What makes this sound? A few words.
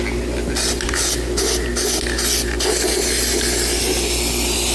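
spray paint can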